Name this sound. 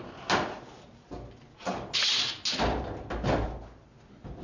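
door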